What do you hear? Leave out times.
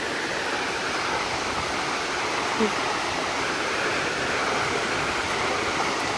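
Waterfall and the creek below it rushing.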